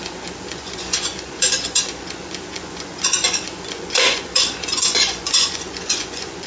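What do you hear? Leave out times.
Kitchen scissors snipping raw chicken into a small glass bowl.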